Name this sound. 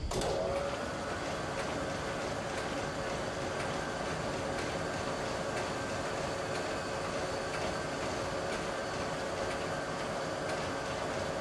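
conveyor machinery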